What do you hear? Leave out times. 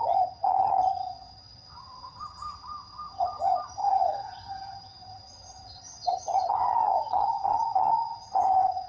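Bangkok-type zebra dove (perkutut) cooing.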